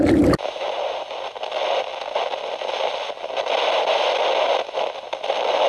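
Brief water and wind noise from kayak paddling that cuts off abruptly about half a second in, followed by a steady radio-like static hiss.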